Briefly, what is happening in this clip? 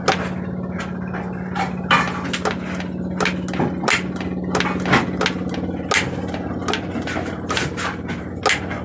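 Scattered sharp metallic clicks and taps at irregular intervals, from handling parts and tools on a diesel injection pump, over a steady low hum.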